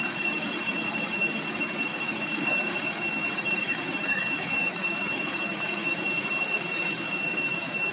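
Steady night insect chorus, a continuous high-pitched shrill drone that never breaks, over a constant low rushing background.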